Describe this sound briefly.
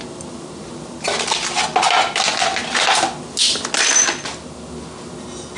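Radio gear and parts being set down one after another on a steel machine table: a series of separate clinks, knocks and rattles of hard objects against the metal top, some with a brief metallic ring.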